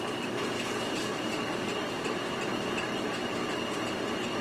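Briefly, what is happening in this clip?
1947 10-inch Logan metal lathe running steadily at low speed in back gear, an even mechanical running sound with a thin high whine.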